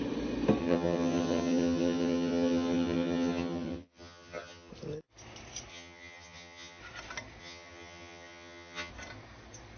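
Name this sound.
air fryer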